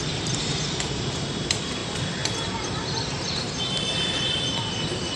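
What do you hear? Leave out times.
Steady outdoor city background noise heard from a rooftop.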